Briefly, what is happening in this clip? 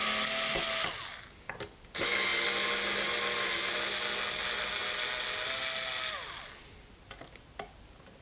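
Bosch cordless electric screwdriver backing out screws from a guitar body's plates and pickups.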